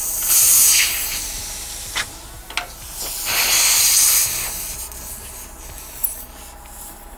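Air hissing out of a puncture in a semi-truck tire's tread in two bursts of about a second each, as the nail is pulled and a reamer is worked into the hole, with a few light clicks between.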